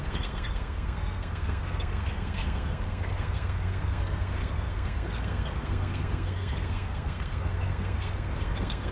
marina, Berlin Wannsee - ringing rig, marina ambience
marina, Wannsee, Berlin. sailboat's rig is ringing, people try to lift boat into the water by a small crane
(SD702, BP4025)
Berlin, Germany, 6 September 2014, 12:45